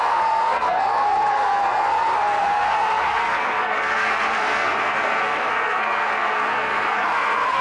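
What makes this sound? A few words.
vehicle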